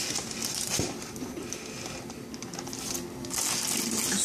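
Handling of a collectible statue's packaging: one sharp click about a second in, then packing material rustling and crinkling from about three and a half seconds.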